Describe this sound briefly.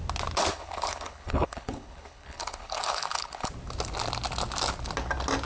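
Clear plastic parts bags crinkling and rustling as they are handled and opened.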